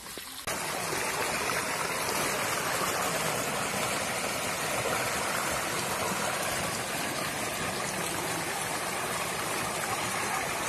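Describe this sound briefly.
Fast shallow stream water rushing and splashing over a woven bamboo mat wedged into the flow.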